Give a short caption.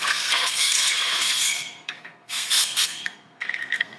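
Compressed-air blow gun hissing as it blasts aluminium chips out of a freshly drilled hole.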